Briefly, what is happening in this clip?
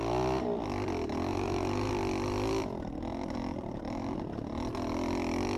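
Pit bike engine being ridden on a bumpy trail, revving up and down over and over as the throttle is opened and closed, heard from on the bike itself.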